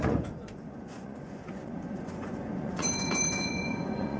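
The Kintetsu 1233 series train's sliding doors close with a thud. About three seconds later a signal bell strikes twice and rings on, the signal for the train to start.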